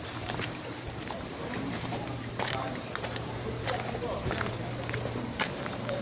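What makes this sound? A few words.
cicada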